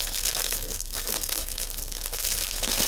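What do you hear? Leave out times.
Plastic packaging crinkling and crackling in quick irregular crackles as it is handled and pulled open.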